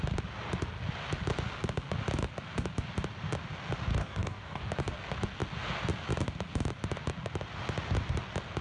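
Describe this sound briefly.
Aerial fireworks display.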